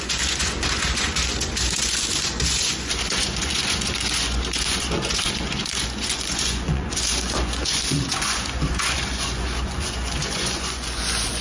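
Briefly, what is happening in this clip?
Baking paper crinkling and rustling in irregular bursts as pastry dough is pressed and rolled out between the sheets with a wooden rolling pin.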